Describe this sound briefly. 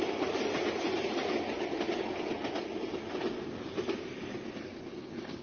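Bangladesh Railway intercity express passing at speed.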